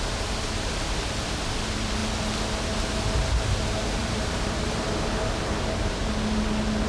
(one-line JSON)
{"title": "UAM Campus Morasko - poplar trees", "date": "2015-06-14 12:41:00", "description": "intense swoosh of a few poplar trees.", "latitude": "52.47", "longitude": "16.92", "altitude": "94", "timezone": "Europe/Warsaw"}